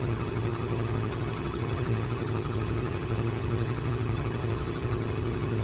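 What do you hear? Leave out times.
2012 LG WaveForce top-load washing machine spinning at full speed: a steady hum with several constant whining tones from the motor and drum.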